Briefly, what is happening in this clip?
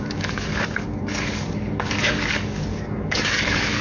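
Thin-sliced ginger root being tossed in salt and sugar with a plastic bowl scraper in a plastic bowl: irregular wet rustling and scraping, with light clicks as the scraper knocks the bowl.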